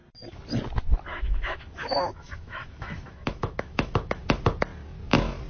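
A dog making a run of short, sharp sounds that come about three a second past the middle, with a few louder thumps near the end.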